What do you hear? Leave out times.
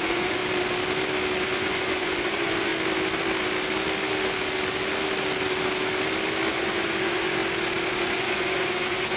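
Quadcopter's electric motors and propellers in flight: a steady buzzing whine that rises and dips slightly in pitch as the throttle changes, with a hiss of rushing air over it.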